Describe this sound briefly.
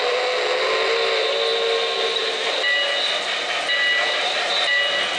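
K-Line J1e Hudson 3-rail O-gauge model steam locomotive running past close by: a steady rolling noise from its wheels on the track, with thin high tones coming and going over it.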